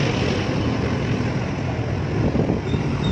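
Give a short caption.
Steady running noise while riding a Yamaha NMAX scooter through city traffic: the scooter's engine and road noise mixed with the surrounding cars.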